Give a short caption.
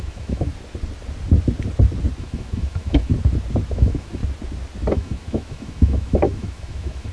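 Muffled underwater sound from a GoPro inside a submerged pinfish trap: irregular low thumps and rumbles of moving water, with sharper clicks now and then.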